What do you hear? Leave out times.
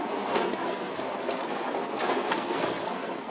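Heavy rain beating on a car's roof and windscreen, heard from inside the car.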